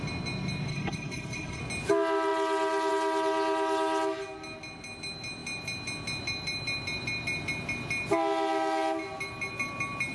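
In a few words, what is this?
train horn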